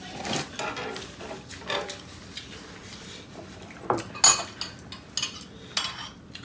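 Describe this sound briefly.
Metal tongs and utensils scraping and clinking against a nonstick electric griddle pan and ceramic bowls as noodles are served, in scattered sharp clinks with quieter stretches between.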